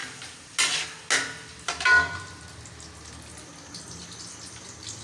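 Chopped onions going into hot ghee in an aluminium pot and sizzling steadily, with a few sharp clanks of a metal spoon against the pot in the first couple of seconds, the loudest about two seconds in.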